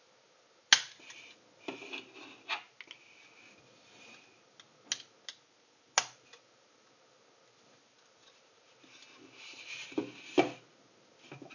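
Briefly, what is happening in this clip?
LEGO plastic bricks being handled and pressed together.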